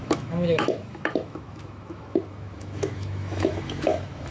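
Wooden mathu (churning stick) mashing ripe rasakadali bananas in a steel bowl: irregular knocks of the wood against the bowl with soft squishing of the fruit pulp.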